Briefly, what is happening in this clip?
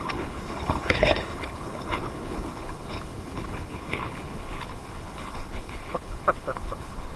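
Scattered light clicks and scrapes from hands and gear handling a freshly caught leopard shark on the rocks, over a steady background hiss.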